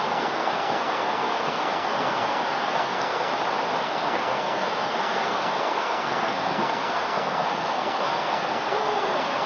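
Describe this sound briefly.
Steady rushing of a shallow, rocky creek flowing fast over riffles and around stones.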